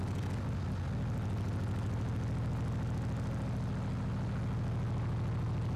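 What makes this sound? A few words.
motorcycle exhaust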